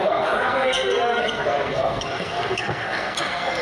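A basketball bouncing on a hardwood gym floor during play, with players' voices calling out and a few short sneaker squeaks.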